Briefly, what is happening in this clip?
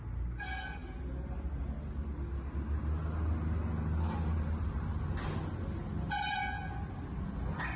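Road traffic with engines running and car horns honking.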